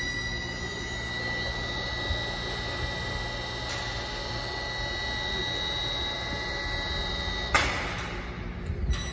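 Steady workshop background noise with a constant high whine, broken by a single sharp knock about seven and a half seconds in.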